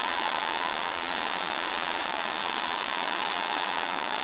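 Handheld mini torch burning with a steady hiss, its flame heating a brake-line fitting to red heat.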